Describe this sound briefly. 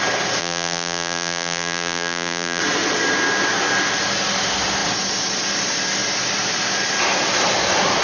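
Robot-held grinding head running against a metal sheet while finishing a weld seam: a loud, steady grinding hiss with a motor whine under it, its tone shifting several times as the tool moves along the seam.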